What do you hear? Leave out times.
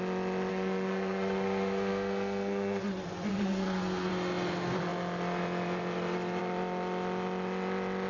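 Formula Three racing car's engine at full throttle, heard onboard. The note climbs steadily in each gear and drops sharply at each gear change, several times over, with short lifts for corners.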